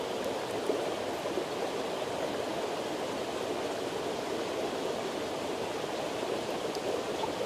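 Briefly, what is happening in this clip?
Steady rush of flowing water, even and unbroken.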